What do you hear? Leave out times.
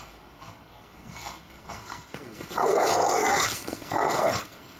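Boxer dogs play-growling as they chase each other, in short repeated bursts.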